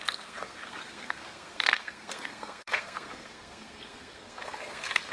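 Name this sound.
water splashing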